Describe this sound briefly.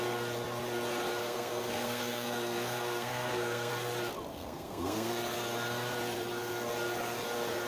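Small two-stroke handheld leaf blower running at full throttle, easing off and coming back up several times.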